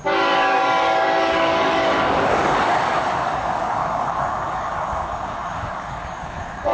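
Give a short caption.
CSX diesel freight locomotive's multi-chime air horn, sounding for a grade crossing.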